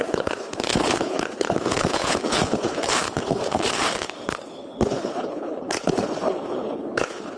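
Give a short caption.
Fireworks going off without a break: a dense run of sharp cracks and bangs, many overlapping, over a steady crackle.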